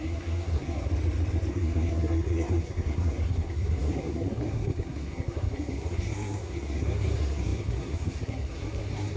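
Passenger train moving slowly out of the station, with a steady low diesel rumble from the Hitachi 4519 diesel-electric locomotive under power as the carriages roll by.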